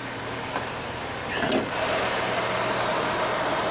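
Small car engine idling steadily. A clunk comes about one and a half seconds in, as the hood goes up, and the idle is louder and clearer after it.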